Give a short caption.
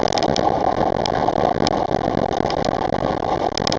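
Car driving slowly in city traffic, heard inside the cabin: a steady engine and road rumble, with small irregular clicks and rattles.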